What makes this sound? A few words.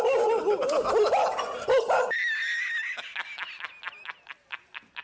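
dog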